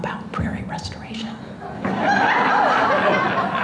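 An audience laughing, breaking out about halfway through.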